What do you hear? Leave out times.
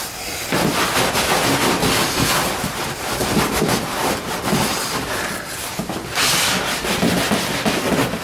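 Paper towel rustling and rubbing over freshly dyed, tooled leather in irregular wiping strokes.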